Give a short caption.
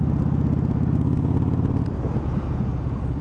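Cruiser motorcycle engine running under way on the road.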